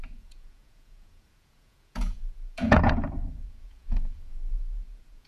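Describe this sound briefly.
Handling knocks on a countertop: a white plastic armour piece and a glue bottle being picked up, moved and set down.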